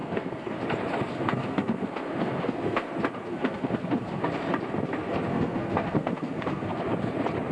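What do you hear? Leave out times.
Passenger train heard from an open carriage window: a steady rush of wheels on rail and passing air.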